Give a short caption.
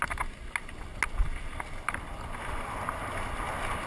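Mountain bike riding down a dirt and loose-rock downhill trail: a steady rush of tyres on dirt, broken by frequent sharp clatters and knocks from the bike's chain and frame as it goes over bumps.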